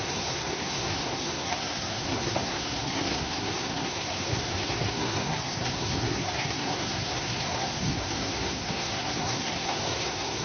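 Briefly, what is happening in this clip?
Heavy rain pouring steadily onto wet pavement and parked cars, an even, unbroken hiss.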